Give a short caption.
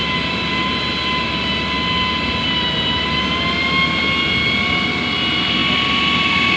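Truck-mounted knuckle-boom crane's engine and hydraulic pump running under load as the boom moves a stone slab.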